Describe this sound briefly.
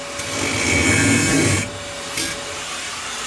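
Angle grinder with an abrasive disc cutting into the rusted sheet-steel cargo floor pan, the motor whining under load.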